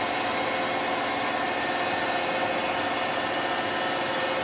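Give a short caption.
Steady hum and whir of a powered-up Bridgeport EZ Path CNC turning center. Several steady tones sit over a constant machine drone.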